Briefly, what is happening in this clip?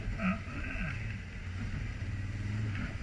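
Can-Am Outlander ATV engine running at low trail speed, its pitch rising and falling a little with the throttle.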